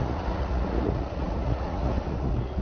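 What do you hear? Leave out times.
Wind rushing over the microphone on a moving motorcycle, with the engine running underneath.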